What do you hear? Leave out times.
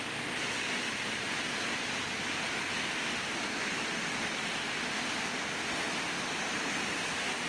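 Heavy tropical rain pouring down as a steady, dense hiss, with motorbikes and cars passing on the wet road.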